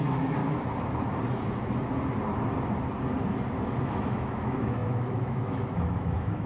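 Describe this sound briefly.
Steady rumble of an SMRT C751B metro train running on the track, heard from inside the carriage, with a faint steady hum from its permanent-magnet synchronous traction motors.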